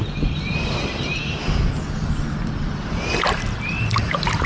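Shallow stream water sloshing and splashing around hands held in it as a smallmouth bass is released, with a few sharp splashes about three and a half seconds in and more near the end. A short high chirp recurs several times.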